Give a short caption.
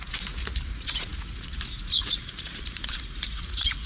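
Irregular sharp clicks and cracks of grilled mantis shrimp shells being broken open and peeled by hand, over a steady low rumble with a few faint high chirps.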